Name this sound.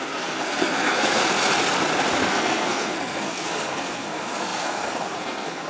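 waves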